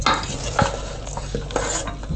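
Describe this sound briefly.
Kitchen clatter: irregular sharp knocks and clinks of bowls, containers and utensils being handled, about a dozen taps spread unevenly through the stretch.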